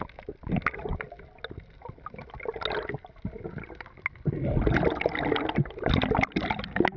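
Underwater camera audio of air bubbles gurgling and clicking, growing louder about four and a half seconds in as a cloud of rising bubbles passes the lens.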